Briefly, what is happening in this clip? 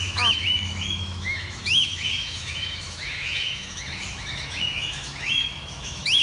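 A flock of small parrots in an aviary, chirping continuously.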